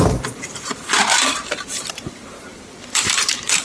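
Round metal 16mm film can being handled and opened: a clank as it starts, a scraping rub of the lid about a second in, and two short metallic clicks near the end.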